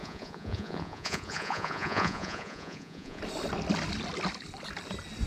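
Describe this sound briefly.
Water splashing and lapping against a fishing kayak's hull.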